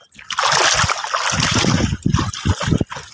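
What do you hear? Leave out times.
Shallow water splashing and sloshing as a man wades and works a gill net by hand.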